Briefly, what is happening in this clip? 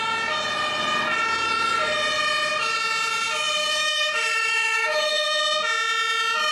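Several German two-tone emergency-vehicle sirens (Martinshorn) sounding at once, each stepping back and forth between two pitches at its own pace.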